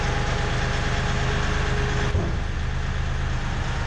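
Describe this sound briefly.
Compact tractor's diesel engine running steadily at a low, even speed, heard from the operator's seat inside a steel shipping container.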